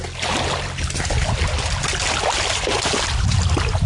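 A hooked rohu splashing and flapping in shallow water at the shore's edge as it is drawn in and landed: a run of short splashes that grows busier after the first second or so.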